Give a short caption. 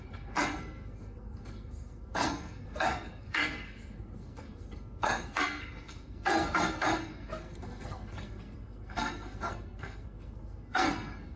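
Wing Chun wooden dummy (muk yan jong) being worked: sharp, irregular wooden knocks as forearms and hands strike its arms. The knocks come singly and in quick runs of two or three, with short pauses between.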